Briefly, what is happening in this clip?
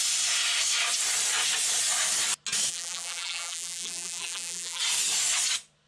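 Compressed air hissing from a long-nozzle air blow gun, blowing dust and debris out of a generator enclosure and its vents.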